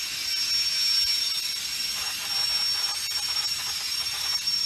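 Freight cars (tank cars and gondolas) rolling past on steel wheels: a steady hiss with a thin, constant high whine and a few faint clicks.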